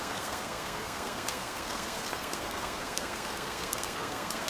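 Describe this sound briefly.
Steady rain: an even hiss of falling rain with scattered sharp drop ticks.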